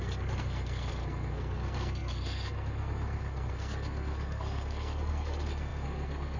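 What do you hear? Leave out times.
A vehicle engine running steadily, with a heavy low rumble.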